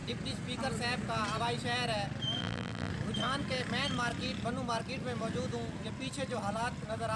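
A man talking into a handheld microphone, with a steady low background rumble underneath.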